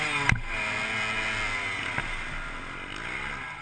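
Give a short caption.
Motocross bike engine revving up and falling back again and again as it is ridden hard through the gears, heard from a helmet-mounted camera with wind rushing over the microphone. A few sharp knocks come through along the way.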